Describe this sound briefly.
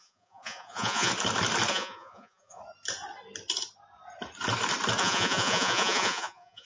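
Domestic sewing machine stitching in short runs.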